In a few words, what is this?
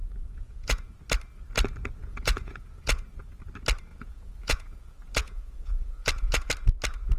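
paintball marker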